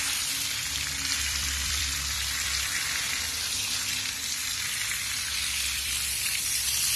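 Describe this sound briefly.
Steady hiss of water spraying onto garden plants and foliage.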